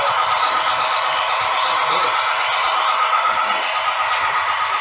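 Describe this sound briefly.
HO-scale model diesel locomotive running along the track with tank cars in tow: a steady mid-pitched mechanical hum with a fast, fine ripple.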